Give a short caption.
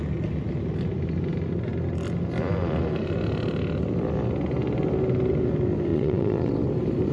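Small single-cylinder minibikes running round a track together, their engines blending into a continuous drone that rises and falls as riders open and close the throttle.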